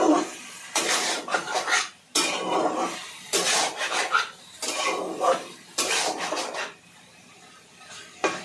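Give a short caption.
A utensil stirring and scraping chicken around a kadhai.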